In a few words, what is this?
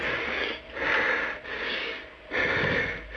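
breathing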